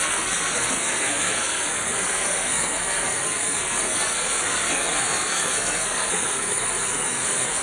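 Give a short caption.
Steady rushing hiss of heavy rain and flowing floodwater.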